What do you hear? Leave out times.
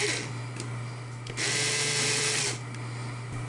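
Small LEGO electric motor running a worm-gear drive that turns a large wheel and its rammer chain, with a steady hum throughout.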